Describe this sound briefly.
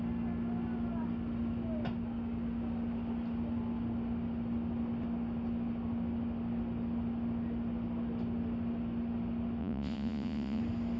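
A JR 201 series electric train standing at a station, with a steady low hum from its onboard equipment.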